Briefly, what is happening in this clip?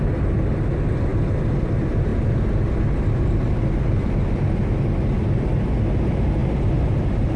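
Steady low rumble aboard the car ferry Ritsurin 2 while it is underway, the ship's engine drone mixed with wind on the open deck, with a faint steady hum running through it.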